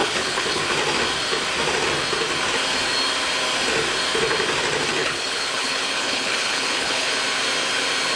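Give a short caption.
Electric hand mixer running steadily with a thin motor whine, its beaters churning liquid egg-yolk custard in a glass bowl.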